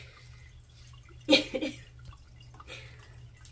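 A grooming brush swishing through a cat's fur in soft rasping strokes. A short voice-like sound comes about one and a half seconds in and is the loudest thing heard.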